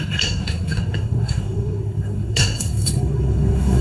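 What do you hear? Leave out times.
Metal spoon and fork clinking against clam shells and china as cooked clams are served onto a plate, a scattering of separate clinks and taps over a low steady hum.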